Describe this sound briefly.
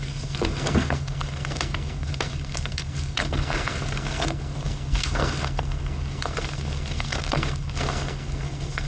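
Hands crushing, squeezing and pressing loose gym chalk powder, giving dense, irregular crunchy crackles, with a few sharper crunches standing out.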